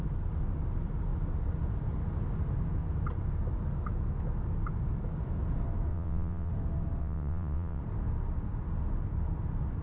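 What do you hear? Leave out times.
Steady road and wind noise inside the cabin of a 2023 Volkswagen ID. Buzz Cargo electric van cruising at highway speed: a constant low rumble from the tyres and the airflow.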